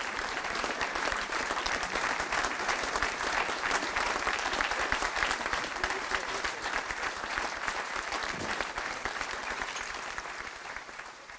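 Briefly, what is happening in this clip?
A large audience applauding, many people clapping at once.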